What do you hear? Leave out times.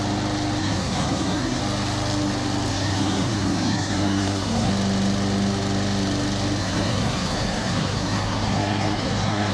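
Troy-Bilt TB230 21-inch walk-behind mower with a Briggs & Stratton engine running steadily at mowing speed.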